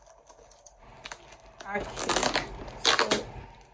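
Packing tape being picked at and peeled off a cardboard parcel box by hand: light scratching and clicks, then two spells of rapid crackling tearing, about two seconds and three seconds in.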